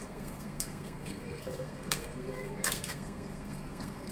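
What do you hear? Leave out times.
Metal spoon pressing and scraping wet tamarind pulp through a stainless steel mesh sieve, with a few sharp clicks of spoon against the sieve and soft wet squelching of the pulp, over a steady low hum.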